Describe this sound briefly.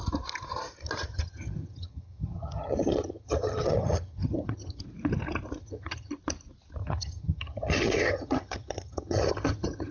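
A person eating close to the microphone, chewing kimchi and nurungji with many quick crisp crunches and a few short pauses between mouthfuls.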